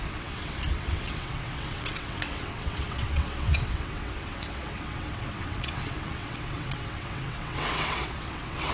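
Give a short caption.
Close-miked eating of bún bò Huế rice noodles: wet chewing with small sharp mouth clicks.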